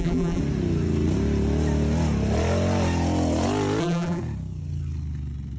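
ATV engine revving hard under load as it climbs a muddy creek bank, its pitch rising and falling with the throttle. About four seconds in it eases off and gets quieter.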